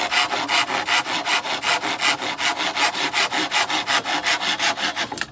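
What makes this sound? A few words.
hand saw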